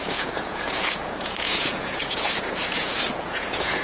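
Footsteps through dry leaf litter and brush, with irregular crackles and swishes of twigs and leaves.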